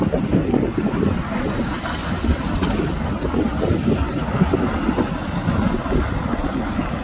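Erupting volcanic vent rumbling steadily as its lava fountain spatters, a dense churning noise strongest low down, with wind buffeting the microphone.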